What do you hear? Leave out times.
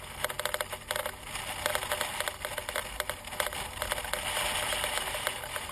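BMW R1200GS boxer-twin engine running steadily as the motorcycle rides along.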